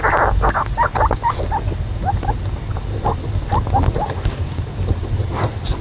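Baby skinny pigs (hairless guinea pigs) giving a string of short, soft squeaks while shuffling over wood-shaving bedding, with a burst of rustling in the shavings at the start.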